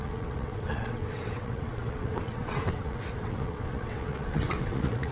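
Two dogs play-fighting on a bed: scuffling and rustling in the bedding, with occasional low dog vocal sounds, over a steady low hum.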